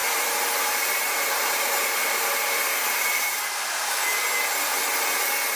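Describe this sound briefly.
Table saw blade ripping a thin strip of wood.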